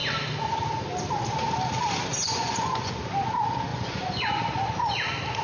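Outdoor animal calls: a run of short, repeated chirps at about the same pitch, with a few quick falling squeals, the loudest just before two and a half seconds in.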